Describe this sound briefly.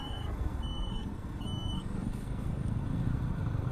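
Motorcycle running at low speed with road and wind noise.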